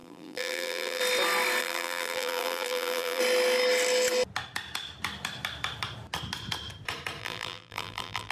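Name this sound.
chisel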